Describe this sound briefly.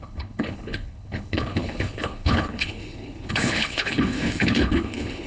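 Small metallic clicks, clinks and scraping of screws and a hand screwdriver working on a floor fan's metal cross base and pole.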